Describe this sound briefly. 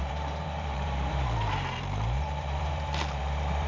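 Takeuchi TL130 compact track loader's diesel engine running hard as the machine pushes into standing trees. Its note dips and recovers several times as it bogs under load, over cracking and splintering of wood and branches.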